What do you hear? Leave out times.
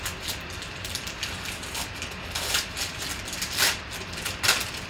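Foil trading-card pack being torn open and its wrapper crinkled in the hands.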